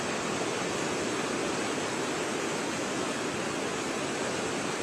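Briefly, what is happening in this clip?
Steady rushing roar of the Trishuli River in flood, running high and fast.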